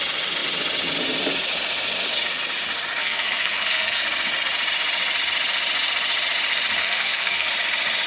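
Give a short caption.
Two small battery-powered electric hobby motors whirring steadily as they spin the twin rotors of a popsicle-stick model helicopter, the rotors turning at about the same speed.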